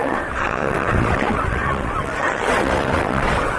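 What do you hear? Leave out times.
A continuous din of many waterbirds calling, as from a nesting colony, over small waves lapping on a sandy shore and wind on the microphone.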